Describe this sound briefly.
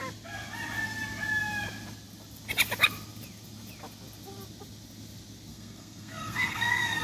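Gamefowl roosters crowing, several times.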